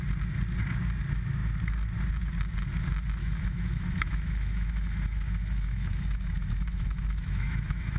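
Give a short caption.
Steady loud rumble and hiss of fast travel downhill over packed snow, with a few faint clicks.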